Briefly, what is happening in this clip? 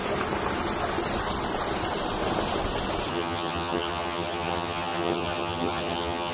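Steady rushing and splashing water from a small waterfall, its flow cut to two of its five streams in the dry season.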